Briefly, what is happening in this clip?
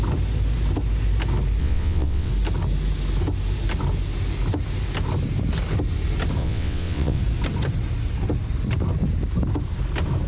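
Car cabin noise while driving on a rain-soaked road: a steady low rumble of tyres and engine, with frequent short ticks scattered through it.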